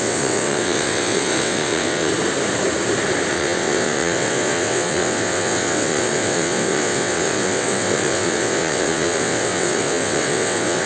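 Steady rushing water noise, even and unbroken throughout.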